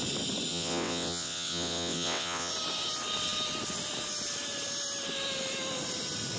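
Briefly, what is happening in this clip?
Zip-line trolley pulleys running along the steel cable.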